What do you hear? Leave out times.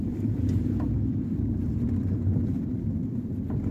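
Interior of a Ford Transit minibus on the move: a steady low engine and road rumble, with scattered light clicks and rattles.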